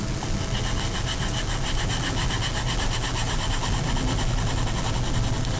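Stylus scribbling quickly back and forth on a graphics tablet, a faint rapid scratching that starts about half a second in, over a low steady hum.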